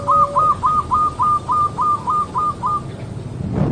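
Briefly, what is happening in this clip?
Zebra dove (perkutut) cooing.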